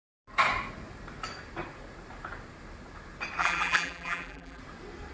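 Metal tools and fittings clinking and knocking on the metal lid of a cylinder hydrostatic test jacket: a handful of sharp clinks, with a quick cluster of them a bit past the middle.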